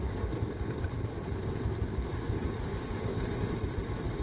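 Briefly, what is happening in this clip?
Steady mechanical rumble and rattle of a model locomotive running along a raised garden railway track, heard from a camera riding on the locomotive itself.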